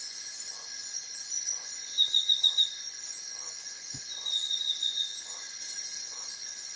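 Forest insect chorus: a steady high buzzing trill, with a louder pulsed trill repeating about every two seconds.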